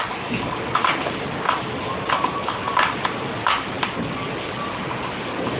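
Irregular light metal clicks, about seven over the first four seconds and fainter after, from an Allen key working the bolts that fix a brush cutter's engine to its clutch housing.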